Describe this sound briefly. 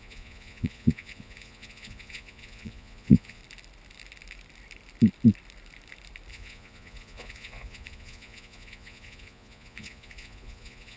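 Underwater reef ambience heard through a diving camera: a steady, faint crackling hiss. Short low thumps stand out.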